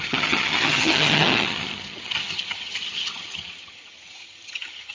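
A felled conifer falling: its crown rushes down through the surrounding branches and the trunk hits the ground with a heavy thud about one and a half seconds in. Then come scattered snaps and rustling as the branches settle.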